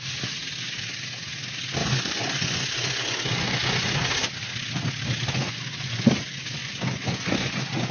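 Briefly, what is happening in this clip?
A rug being wet-cleaned: water spray hissing and scrubbing on the soaked rug, a steady hiss that changes abruptly several times.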